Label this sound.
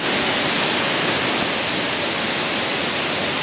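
waterfall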